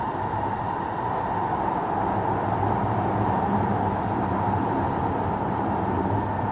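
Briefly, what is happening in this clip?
Singapore MRT train running through a tunnel, heard from inside the carriage: a steady rumble and rail noise with a hum on top.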